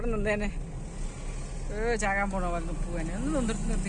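Car engine and road noise heard from inside the cabin while driving in town traffic, a steady low drone. A high-pitched voice speaks short words over it, saying "mango" near the end.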